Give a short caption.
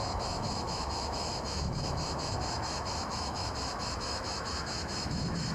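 A steady, high, buzzing insect chorus with a fast, even pulse, joined by irregular gusts of wind on the microphone.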